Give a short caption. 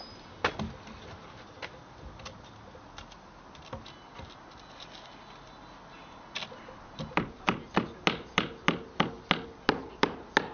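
Hammer blows at the brick window sill.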